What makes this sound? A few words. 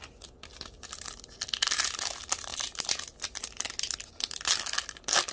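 card pack wrapper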